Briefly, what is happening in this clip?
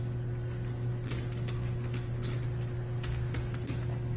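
Clay poker chips clicking against each other as they are handled at the table: scattered light clicks with a short bright ring, some in quick runs, over a steady low hum.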